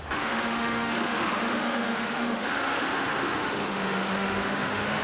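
Wheel loader's diesel engine running steadily as the machine drives along a muddy road, with a low, even hum under a steady noise.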